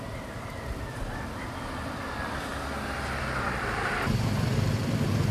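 Road traffic: vehicle engines running, growing louder and then jumping sharply louder about four seconds in.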